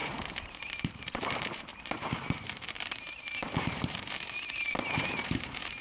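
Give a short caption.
A 100-shot firework cake, The Beast, firing shot after shot in rapid succession: launch thumps and bursting reports with crackle. A continuous wavering high-pitched tone runs over it.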